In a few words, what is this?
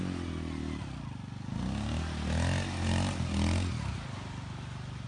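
ATV engine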